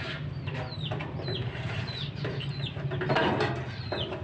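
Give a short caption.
Scattered taps, scrapes and a few sharp knocks from work on a galvanized metal gutter as sealant is pressed into its corner joint with a stick. Birds call in the background.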